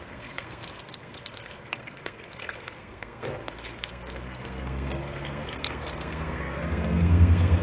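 Cats crunching dry kibble from bowls: many small, crisp crunches. In the second half a low rumble close to the microphone builds up and is loudest near the end.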